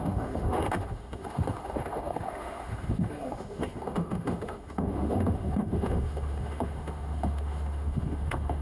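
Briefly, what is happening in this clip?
Small wooden sailing boat under way in wind: wind rumble on the microphone and water moving past the hull, with scattered short knocks.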